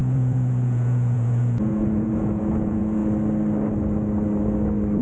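Jet ski engine running at speed, a steady pitched drone that jumps higher about one and a half seconds in, then dips and starts to climb again near the end.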